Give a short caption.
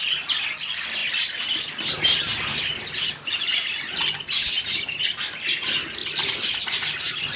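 A flock of budgerigars chattering, with many overlapping chirps and squawks running on without a break.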